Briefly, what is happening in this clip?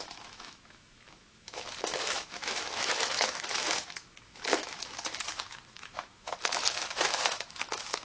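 Thin clear plastic packaging bag crinkling as hands handle it and pull it open around a stack of towels.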